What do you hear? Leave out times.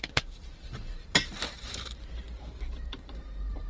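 Light metallic clicks and rattles of wiring connectors and tools being handled.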